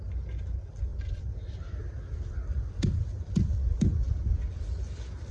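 Small high-carbon-steel 4PATRIOTS Ready Shovel, mounted on a long stick handle, jabbed into leaf-covered dirt three times about half a second apart, each a sharp knock.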